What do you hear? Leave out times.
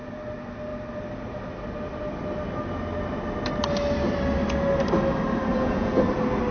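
Deutsche Bahn locomotive-hauled regional train pulling into the platform. Its locomotive passes close by with a steady whine that slowly falls in pitch as the train slows, growing louder over a rumble.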